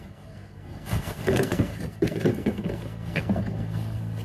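Low steady hum of an idling engine. Over it, a run of clattering knocks and handling noises from about a second in until past halfway.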